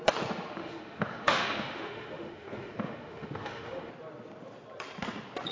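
Badminton rally in an echoing sports hall: sharp racket strikes on the shuttlecock, the two loudest about half a second and a second in, with fainter hits later. A shoe squeaks briefly on the hall floor near the end, over background voices.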